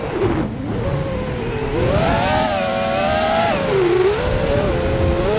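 FPV quadcopter's electric motors and propellers whining, heard close up from the drone's onboard camera. The pitch drops sharply a fraction of half a second in, then rises and falls repeatedly as the throttle changes.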